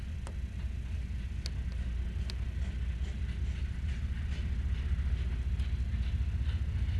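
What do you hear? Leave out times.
Freight train of covered grain hopper cars rolling past.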